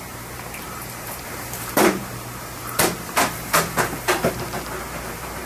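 A cat leaping and landing on a laminate floor while batting at a foil balloon's ribbon: one heavy thump about one and a half seconds in, then an irregular run of quicker, lighter taps.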